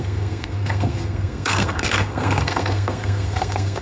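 A cardboard toy box and its plastic packaging being handled: scattered light clicks, and two sharp knocks close together a little under two seconds in. A steady low hum runs underneath.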